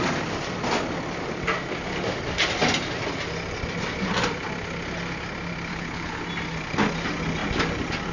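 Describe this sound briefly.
Heavy demolition machinery working.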